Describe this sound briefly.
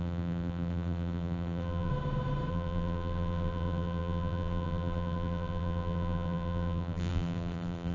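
A Nankai 2200-series electric train standing at a station with its equipment humming steadily.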